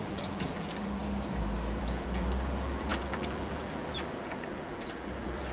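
Great tit pecking seed in a wooden feeder, a scatter of sharp taps, with a few short high bird calls. A low steady rumble underlies it and is loudest in the middle.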